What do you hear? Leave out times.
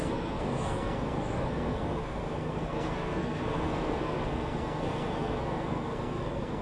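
Vehicle engine running steadily amid city road traffic.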